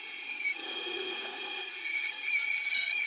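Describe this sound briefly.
Bandsaw running and cutting through a wooden instrument back as the board is fed through the blade: a steady high-pitched whine with the rasp of the blade in the wood.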